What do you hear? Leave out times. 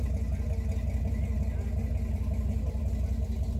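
A car engine idling steadily with an even, low pulsing note.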